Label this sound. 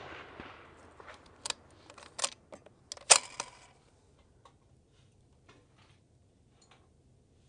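rifle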